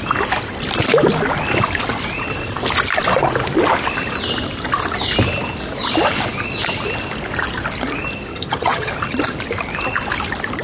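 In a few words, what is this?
kayak paddle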